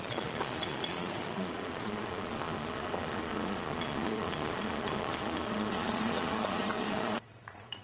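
Loud steady machine noise with a low hum, which cuts off abruptly near the end. After it come sharp clinks of hammers tapping granite paving setts into place.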